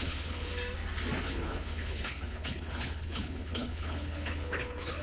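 Dishes and utensils clinking and knocking in a restaurant, a quick run of sharp clatters about two seconds in, over a steady low hum.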